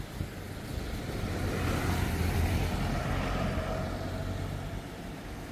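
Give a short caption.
Road traffic on a highway, vehicles passing one after another over a steady low rumble.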